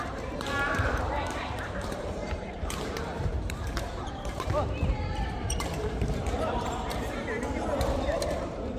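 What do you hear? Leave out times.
Badminton play in a large gymnasium: repeated sharp racket hits on the shuttlecock and footfalls on the wooden court.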